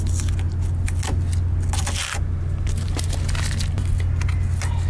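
Green FrogTape masking tape being peeled off a freshly painted plastic van grille: scattered short crackles and clicks, with a longer tearing rip about two seconds in, over a steady low hum.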